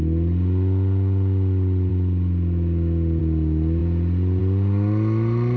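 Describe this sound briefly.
Car Make Corn's V-III dual-tip exhaust on a 1990 Mazda Miata's 1.6 L four-cylinder, heard at the tailpipes while driving.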